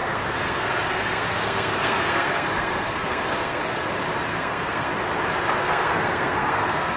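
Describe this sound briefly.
Airbus A330-300 airliner's jet engines on the landing rollout, rising to a loud rush with a high whine just after the nose wheel comes down, typical of reverse thrust.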